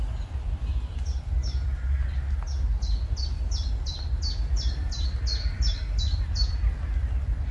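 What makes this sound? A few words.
bird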